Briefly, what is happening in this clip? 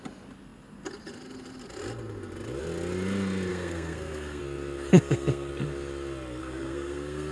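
Aprilia RS125's 125 cc single-cylinder two-stroke engine running as the bike is ridden.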